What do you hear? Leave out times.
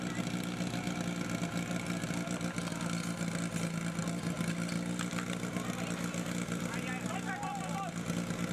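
Portable fire pump's engine running steadily at high revs.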